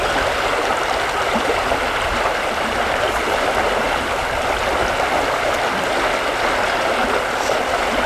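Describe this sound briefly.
Small creek running over a shallow, rocky riffle: steady babbling and rippling water.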